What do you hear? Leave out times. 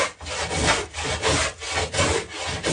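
A hand tool working a wooden plank edge in a quick, steady run of strokes: the garboard plank being beveled.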